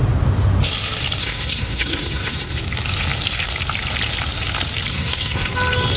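Food dropped into hot oil in a wok over a wood fire, sizzling loudly as it fries, with a metal spatula stirring it. The sizzle starts suddenly about half a second in and stops abruptly near the end.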